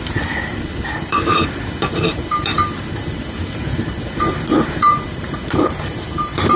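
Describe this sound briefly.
Wooden stirring stick knocking and scraping against a metal cooking pot in irregular clinks, many with a short metallic ring.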